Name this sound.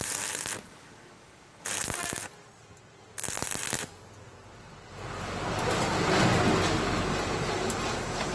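welding arc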